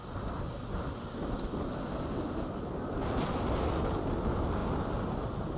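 Steady rush of wind on the microphone of a camera worn by a BMX rider racing down the track, growing louder about two and a half seconds in.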